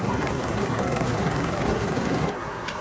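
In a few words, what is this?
engine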